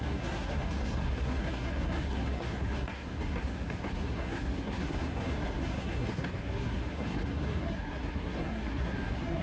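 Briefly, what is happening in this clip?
Freight train wagons (loaded flatcars, hoppers and open gondolas) rolling past at speed: a steady rumble with the clickety-clack of wheels over the rail joints.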